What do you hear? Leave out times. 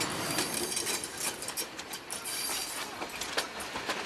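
A diesel-hauled passenger train, led by an Alco RS11 locomotive, rolls past at close range with steady wheel-on-rail noise and several brief high-pitched wheel squeals.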